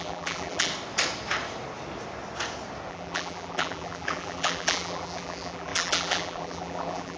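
Chalk writing on a chalkboard: irregular taps and short scratches as each chalk stroke is made, about fifteen over several seconds.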